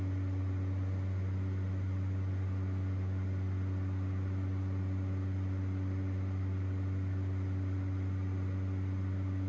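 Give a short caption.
The two Pratt & Whitney Canada PT6A turboprop engines and propellers of a de Havilland Canada DHC-6 Twin Otter drone steadily in flight, heard inside the cabin. It is a loud, deep, even hum that holds one pitch throughout, with a rushing hiss over it.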